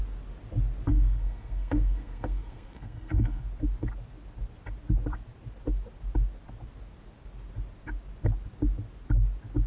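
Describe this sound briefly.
Water slapping against a kayak's hull.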